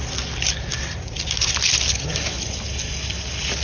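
Battery-powered two-gallon garden sprayer's wand hissing as it sprays liquid down into a palm's crown, with the fronds rustling. The hiss swells to its loudest a little under two seconds in.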